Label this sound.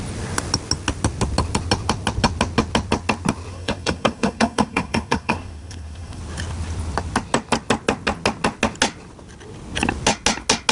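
hammer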